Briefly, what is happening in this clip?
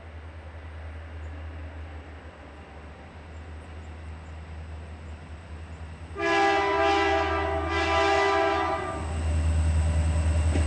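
Rocky Mountaineer passenger train's diesel locomotives coming out of a tunnel.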